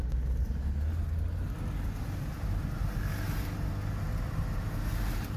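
Mahindra Bolero pickup driving on a snow-covered road, heard from inside the cab: a steady low engine and road rumble. There is a brief click just after the start and two hissing swells in the second half.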